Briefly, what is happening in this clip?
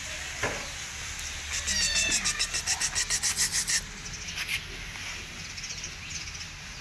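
Young calico kitten meowing in thin, high calls.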